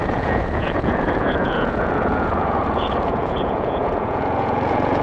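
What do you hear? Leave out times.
Dual-sport motorcycle engine running on the move along a gravel road, with wind rushing over the helmet microphone. The engine pitch rises and falls slowly with speed, with scattered small ticks.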